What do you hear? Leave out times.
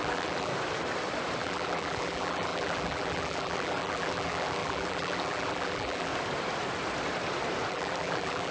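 Shallow stream rushing over rocks and around stone stepping stones: a steady rush of water.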